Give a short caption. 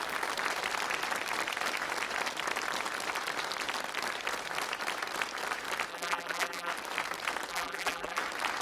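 Audience applauding.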